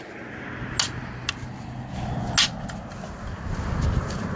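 A bat striking plastic Lego pieces: two sharp cracks, one about a second in and a louder one about a second and a half later, with a faint click between them.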